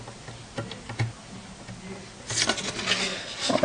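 Paper rustling and scraping as a folded edge is pressed and rubbed down with a plastic tool, starting about two and a half seconds in, after a few faint light clicks.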